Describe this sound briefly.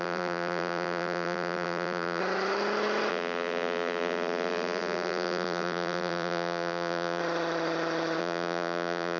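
Chicago Electric 18-volt cordless 1/2-inch hammer drill running non-stop under load, boring a masonry bit into a concrete block. Its motor whine slowly sags in pitch.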